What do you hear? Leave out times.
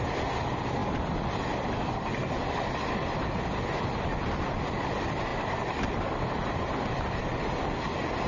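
WAP-7 electric locomotive's horn sounding as it passes at speed.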